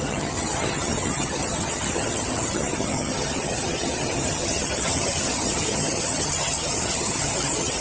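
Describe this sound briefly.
Storm runoff rushing down a rocky slope in a small torrent after heavy rain: a steady, fairly loud rush of water.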